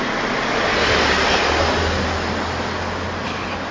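A motor vehicle driving past on the street: engine hum and tyre noise swell about a second in, then fade.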